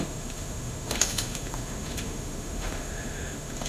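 A few light clicks and taps of small hand tools and metal parts being handled at a chainsaw's ignition coil, with a quick cluster of them about a second in.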